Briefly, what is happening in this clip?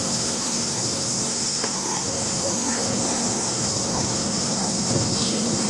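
Steady, unbroken high-pitched chorus of insects, with a few faint short calls scattered over it.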